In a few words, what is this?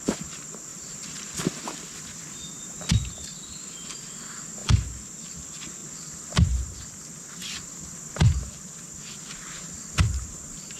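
stake driving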